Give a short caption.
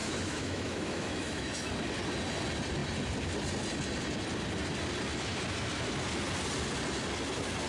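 Norfolk Southern freight train's covered hopper cars rolling past at close range: a steady rumble and clatter of steel wheels over the rails.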